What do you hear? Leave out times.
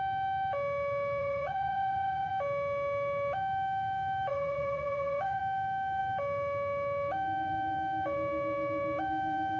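Railway level-crossing warning alarm sounding a steady two-note high-low tone over and over, signalling an approaching train while the barrier is down. A low rumble of waiting traffic runs underneath.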